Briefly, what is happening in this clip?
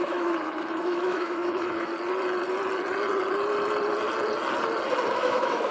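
Sur-Ron X electric dirt bike's motor whining as it rides a dirt trail, the pitch rising and falling with speed over tyre and wind noise.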